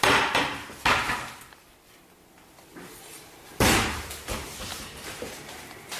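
Kitchen cabinet doors being shut by hand: two sharp knocks under a second apart, then a louder knock with a short ringing tail about three and a half seconds in.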